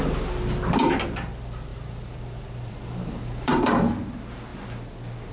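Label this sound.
cabinet door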